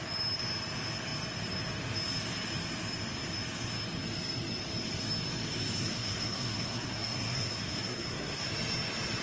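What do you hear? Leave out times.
Cessna Citation I's twin Pratt & Whitney Canada JT15D turbofans running on the ground: a high turbine whine over a low rumble.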